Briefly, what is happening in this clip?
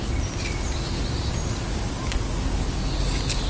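Wind blowing and rumbling on the microphone while the louvre flaps of a wall vent tick and click now and then. A few faint, short high chirps come through the wind.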